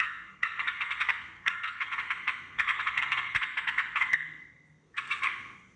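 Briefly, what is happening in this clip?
Yellow-vented bulbul singing noisily.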